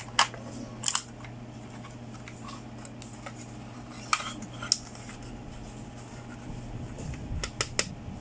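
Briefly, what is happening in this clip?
Hard plastic clicks and taps from a children's toy makeup palette and its lip gloss tube being handled and fitted together.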